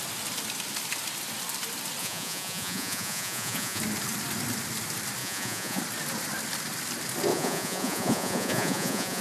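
Steady rain falling with thunder rumbling under it; the rumble builds through the middle and grows loudest in the last couple of seconds, with a couple of sharper cracks near the end.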